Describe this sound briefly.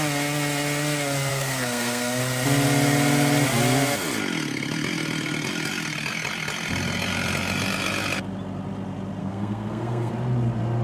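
Two Husqvarna chainsaws driving a double-ended chainsaw mill, running flat out as the long ripping chain cuts lengthwise through a log.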